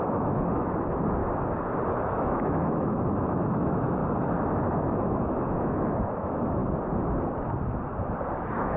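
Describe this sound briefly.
Steady, loud roar of a flooded whitewater river rushing through rapids around a kayak, heard muffled, as through a waterproof action-camera housing.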